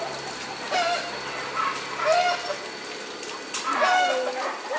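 Chickens clucking, short calls about every second with a longer drawn-out call near the end, and a single sharp click about two-thirds of the way through.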